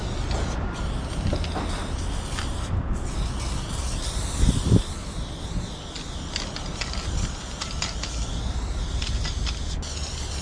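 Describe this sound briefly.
Aerosol spray paint can hissing as paint is sprayed onto a wall, in long bursts with a few brief breaks. A steady low rumble runs underneath.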